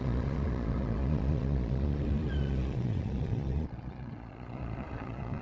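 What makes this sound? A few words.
truck engine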